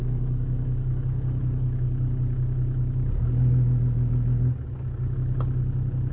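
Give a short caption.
Camper van's engine running steadily with a low hum that shifts in level a few times.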